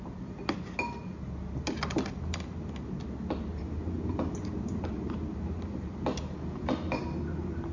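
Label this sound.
kitchen utensils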